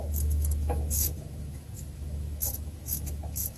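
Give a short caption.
Socket ratchet clicking in short, irregular spells as the water pump bolts are loosened.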